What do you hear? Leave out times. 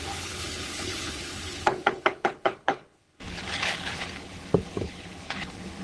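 Kitchen knife chopping onion, celery and carrot on a wooden cutting board: runs of quick, sharp chops with short pauses between.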